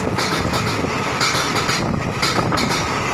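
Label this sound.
train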